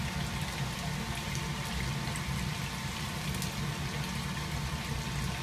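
Steady background hum and hiss with a faint steady high tone, and a few faint clicks.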